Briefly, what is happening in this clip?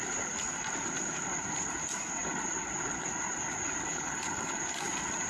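Battery-powered ride-on toy Jeep driving on asphalt: its electric motors whirring and its hard plastic wheels rumbling steadily on the road.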